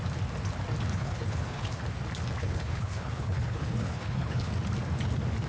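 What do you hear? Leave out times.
Steady rain falling, a continuous hiss dotted with the sharp ticks of single drops, over a steady low rumble.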